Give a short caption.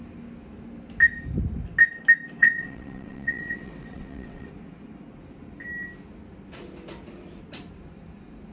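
Bank ATM beeping at each button press: about a dozen short, high beeps, including a quick run of four and later a run of three, over a steady low machine hum with a few soft clicks.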